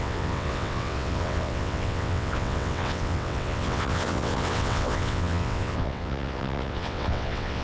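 Steady rush of a fast-flowing river with wind buffeting the microphone, and splashing about four seconds in as a boy jumps and lands in the water. A single sharp thump near the end.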